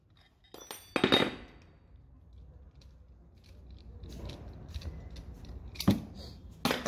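Metal tools clanking and rattling against metal parts, with scattered small ticks. There are three loud, short, ringing clatters: one about a second in and two close together near the end.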